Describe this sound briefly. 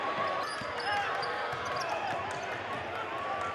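A basketball being dribbled on a hardwood gym floor amid the chatter of a crowd of spectators.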